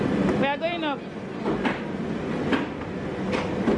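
Busy indoor market hubbub of background voices and a steady rumble. A voice calls out briefly about half a second in, and a few sharp knocks come at roughly one-second intervals.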